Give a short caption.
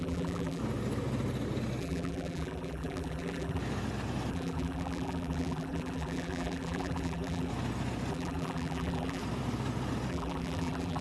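Engine-driven paddy huller running steadily while husking rice: a low engine drone under the machine's continuous mechanical rattle.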